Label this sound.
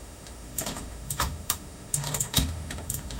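computer keyboard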